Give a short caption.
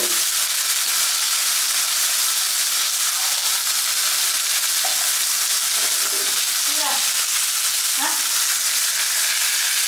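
Torpedo scad (chencaru) frying in hot oil in a nonstick pan, a steady sizzle throughout.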